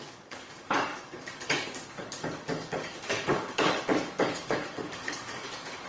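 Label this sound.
metal tools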